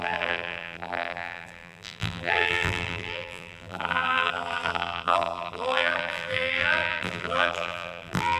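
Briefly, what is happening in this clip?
Volleyballs being hit and bouncing on a sports-hall floor, amid voices that carry on throughout, with the reverberation of a large indoor hall.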